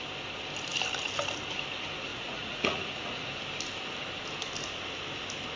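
Wire whisk beating thick batter in a stainless steel bowl: wet squishing with a few clicks of the whisk against the bowl, the sharpest about two and a half seconds in.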